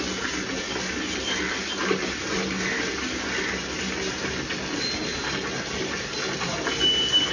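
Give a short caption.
Hand milking a Holstein Friesian cow into a steel pail: a steady run of quick squirts of milk hitting the pail and the milk already in it.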